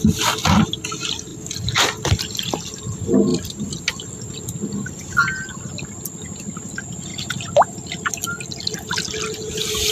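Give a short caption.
Irregular splashes and drips of water as a freshly caught fish is handled in a plastic bucket, with scattered light knocks.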